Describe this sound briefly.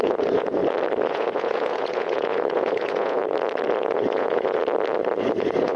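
Bicycle tyres rolling along a dirt trail: a steady rumble with many small irregular crackles and rattles from bumps and grit.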